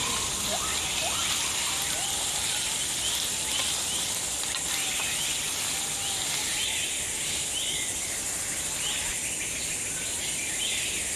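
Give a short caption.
Forest ambience: a steady high insect drone.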